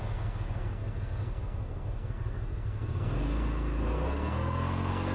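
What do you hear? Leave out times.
Ducati Monster's V-twin engine running as the motorcycle rides at low speed through city traffic.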